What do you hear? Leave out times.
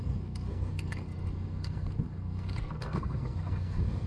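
A charter boat's engine running steadily with a low hum, with several sharp clicks and knocks of gear being handled on deck.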